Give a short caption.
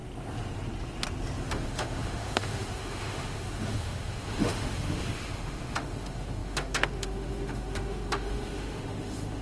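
Car driving on a wet, slushy road, heard from inside the cabin: a steady low road rumble with a faint hum that drifts up and down in pitch with speed. A few sharp knocks come through now and then.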